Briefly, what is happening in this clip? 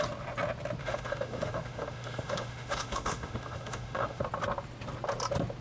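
Plastic back cover of an old Panasonic flip-display alarm clock being handled and pressed into place: irregular small clicks, taps and scrapes of plastic on plastic as it is seated, over a steady low hum.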